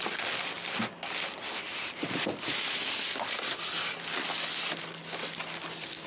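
Plastic packing film crinkling and a polystyrene foam block rubbing against cardboard as the packed scooter stem is lifted in its box, with a few sharp knocks. The rustling is loudest about two and a half seconds in.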